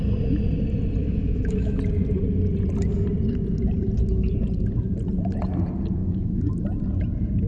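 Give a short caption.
A low, steady droning rumble with a faint held tone that sinks slowly in pitch, over scattered small splashes and clicks of shallow swamp water.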